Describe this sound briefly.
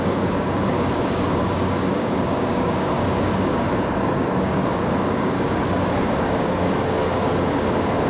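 Loud, steady engine drone of a landing airplane heard from inside the cabin.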